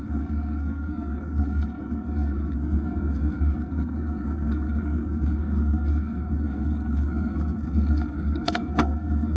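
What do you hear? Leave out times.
Loud, steady wind buffeting and tyre rumble on the microphone of a camera mounted on a moving bicycle.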